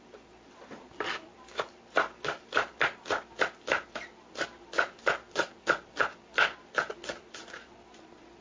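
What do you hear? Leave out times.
Knife slicing spring onion on a plastic cutting board: a few single knocks.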